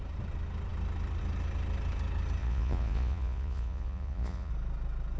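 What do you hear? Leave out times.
Steady low mechanical rumble, like an engine idling, with a few scattered short knocks and clicks.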